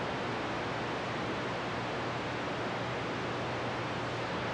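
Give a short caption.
Steady static hiss from a CB radio's speaker in receive, with no station coming through, over a low steady hum.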